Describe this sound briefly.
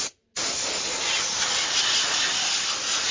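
Compressed air hissing as it blows dust out of an open, very dirty desktop computer case. It comes in blasts that start and stop sharply.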